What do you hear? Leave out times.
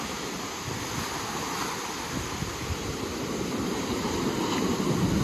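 Ocean surf breaking on the shore, a steady wash that surges and eases in slow swells, with wind buffeting the microphone.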